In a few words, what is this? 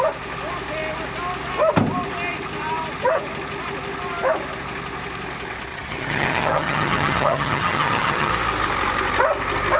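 dog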